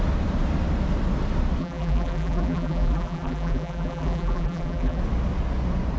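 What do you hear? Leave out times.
Scania S500 truck on the move, its 13-litre straight-six diesel and road noise making a steady low drone.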